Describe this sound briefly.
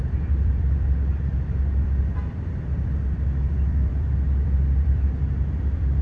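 Steady low engine rumble of idling or pumping fire apparatus.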